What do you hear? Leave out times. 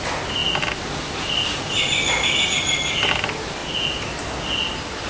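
Background animal calls.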